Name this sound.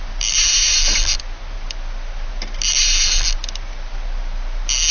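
fishing reel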